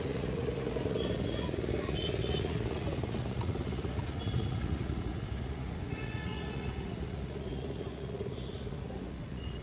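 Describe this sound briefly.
Steady low rumble of outdoor traffic, with short high-pitched tones now and then and indistinct voices in the background.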